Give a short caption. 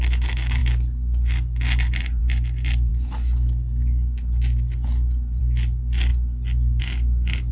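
Acrylic paint-marker tip scratching over textured watercolour paper in many short strokes, over a steady low hum.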